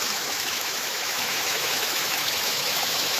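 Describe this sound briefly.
Waterfall pouring into a rocky plunge pool.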